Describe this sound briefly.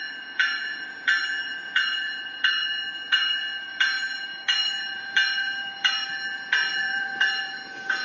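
A CapeFlyer commuter train coming into the station.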